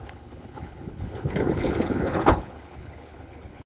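Low outdoor rumble of wind on the microphone, swelling about halfway through, with one sharp click about two and a half seconds in. The sound cuts off abruptly just before the end.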